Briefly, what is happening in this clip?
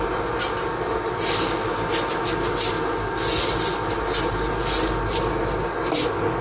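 Hot cooking oil in a kadai on an induction cooktop sizzling.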